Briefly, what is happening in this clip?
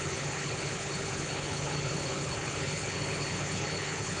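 Cargo ship underway at sea: a steady low engine drone under a constant wash of wind and water noise.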